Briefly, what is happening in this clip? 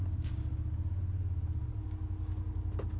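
Side-by-side UTV engine running steadily as the machine drives along a rough woods trail, with scattered knocks and rattles from the ride.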